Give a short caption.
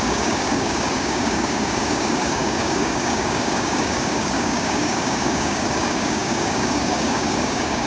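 Fountain jets splashing into a basin, a steady rush of falling water.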